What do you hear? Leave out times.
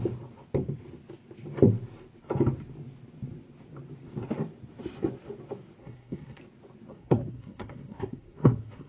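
Irregular knocks, thunks and scuffing handling noise, as of hardware and wood being handled while a closet rod socket plate is fitted.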